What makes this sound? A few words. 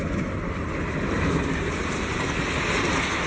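diesel train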